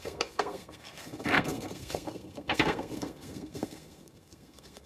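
Handling noise: a plastic drill trigger switch with its wires and capacitor being picked up and turned in the hands, and a sheet of paper rustling, in a few short rustles and clicks, the loudest about one and a half and three seconds in.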